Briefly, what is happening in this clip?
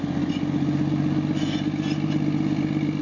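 Caterpillar D8H crawler dozer's six-cylinder diesel engine running steadily under load as the machine tracks and pushes gravel, with clanks and clicks from the steel tracks.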